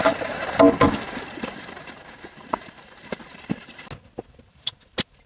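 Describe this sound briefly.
Scattered light knocks and clicks over a low hiss.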